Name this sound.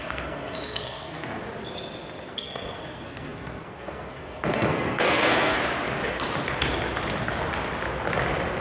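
futsal ball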